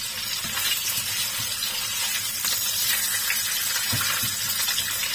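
Pieces of salmon belly sizzling steadily in plenty of oil in a frying pan, cooked through by now, with a light knock of the spatula against the pan a little after three and a half seconds in.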